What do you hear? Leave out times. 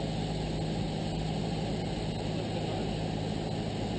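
Cessna 172's piston engine and propeller running steadily on the approach, with air rushing past.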